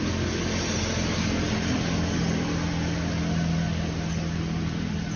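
A steady engine hum, as from a motor vehicle running nearby, strongest through the middle, with faint short high chirps over it every second or so.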